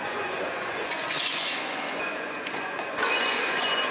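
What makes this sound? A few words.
metro train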